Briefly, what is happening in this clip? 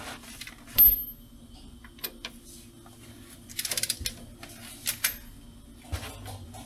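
Metal tools and parts clinking and clicking while engine work goes on.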